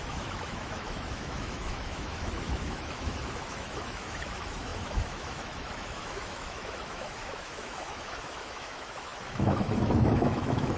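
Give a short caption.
Thunderstorm: steady rain with low rolls of thunder swelling up at intervals.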